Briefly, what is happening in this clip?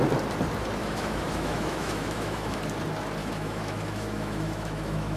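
Rain falling steadily with thunder.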